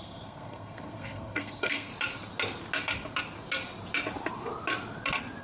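A spoon clinking against a glass mixing bowl as batter is worked into chicken pieces: sharp irregular clinks, about two or three a second, starting about one and a half seconds in.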